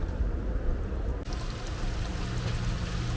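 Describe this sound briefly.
Food cooking on a camping gas stove.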